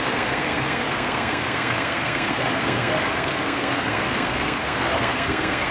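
Heavy rain pouring steadily onto palm trees and leafy vegetation: a dense, even hiss that holds without letting up.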